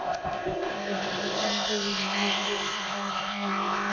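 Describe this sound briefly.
Racing motorcycle engine held at high revs as the bike passes along the road, its note rising.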